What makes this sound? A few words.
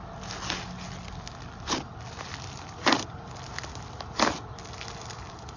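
slime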